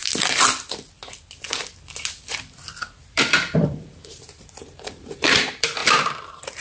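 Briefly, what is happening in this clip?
Slime mixed with beads and bits of plastic straw being stretched, squeezed and pressed by hand, giving irregular crackling and popping in quick clusters with short pauses between.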